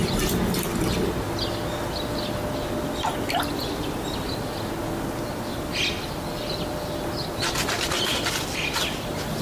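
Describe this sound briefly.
Damascus kitchen knife scraping quietly on a wet whetstone.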